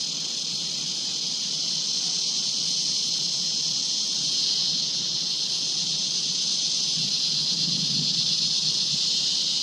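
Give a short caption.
Steady high-pitched chorus of insects.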